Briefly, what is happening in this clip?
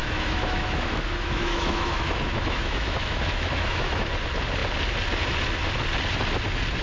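Lotus sports car's engine, tyres and wind heard from inside the cabin at track speed, a steady loud mix of engine and road noise as the car runs from about 100 mph down to about 65 mph.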